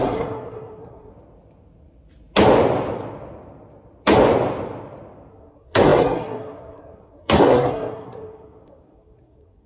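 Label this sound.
handgun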